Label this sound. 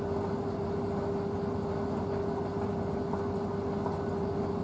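washing machine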